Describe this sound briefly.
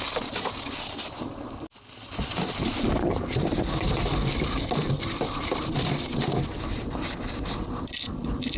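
Gloved hands working the old oil filter off through the undertray opening: irregular rustling, scraping and small clicks of plastic and metal being handled.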